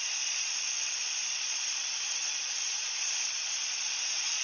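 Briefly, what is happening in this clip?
INGCO angle grinder's disc grinding rust off a steel knife blade.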